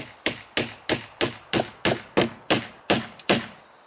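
Claw hammer driving the last nail through a metal fence panel bracket into a timber post: a steady run of about a dozen sharp strikes, roughly three a second, that stops shortly before the end as the nail goes home.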